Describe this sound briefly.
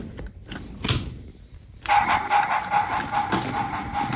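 A sharp click.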